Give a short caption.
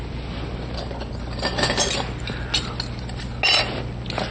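Scattered light clinks and knocks of kitchen utensils against metal pans and a serving platter as poached chicken breasts are lifted out and laid on the rice, over a low steady hum.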